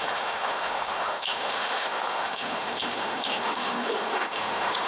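Close-miked wet chewing of a mouthful of rice and curry eaten by hand, with many short, sharp lip-smacking and mouth clicks.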